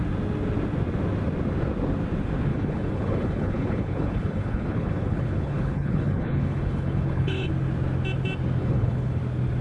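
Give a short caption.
Bajaj Pulsar N160's single-cylinder engine running steadily at highway cruising speed, under heavy wind and road rush on a helmet-mounted microphone.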